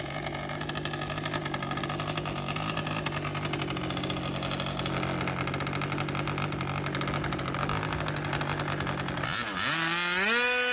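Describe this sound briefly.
OS .46 two-stroke nitro glow engine with a tuned pipe on an RC model plane, running at low throttle after landing. It grows louder, gives a few quick throttle blips, and idles steadily while taxiing.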